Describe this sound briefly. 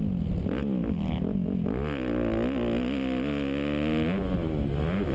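Yamaha YZ250F four-stroke single-cylinder motocross engine under hard riding, revving up and backing off over and over, its pitch climbing and dropping with each throttle opening and shift, heard from a helmet-mounted camera.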